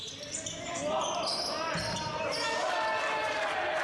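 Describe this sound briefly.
Basketball dribbled and bouncing on a hardwood gym floor during play, with players calling and shouting, all echoing in a large hall.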